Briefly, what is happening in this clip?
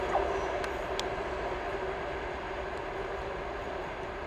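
TEP70BS diesel locomotive's V16 engine pulling hard at the head of a departing passenger train, a steady drone over the rumble of the coaches, slowly fading as the train draws away.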